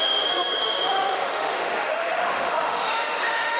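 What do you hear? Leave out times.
Many voices shouting over one another in a large, echoing hall, the calls of corner men and spectators during a kickboxing bout, with a few dull thuds of strikes or footwork among them.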